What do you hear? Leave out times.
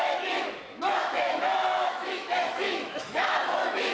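A large crowd of marching protesters shouting slogans together, in repeated loud shouts with short pauses between them.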